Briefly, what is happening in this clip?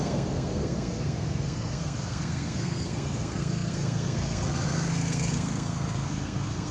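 Road traffic.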